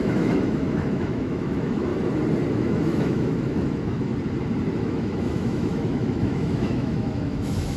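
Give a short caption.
R46 subway train running into an underground station and slowing along the platform.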